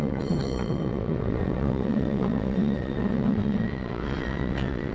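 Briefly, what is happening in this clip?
1896 Market Street Railway streetcar No. 578 running along the rails: a steady rumble of wheels and truck under the hum of its two GE 1000 electric traction motors.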